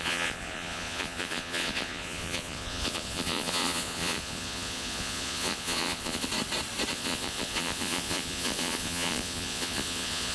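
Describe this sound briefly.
Electric arc welding on a vertical joint of a structural steel column connection: a steady, dense crackle and hiss from the arc.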